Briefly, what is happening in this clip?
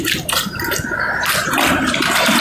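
Small splashes and drips of pond water as a hand dips and scoops at the water's edge, a quick run of little clicks and trickles.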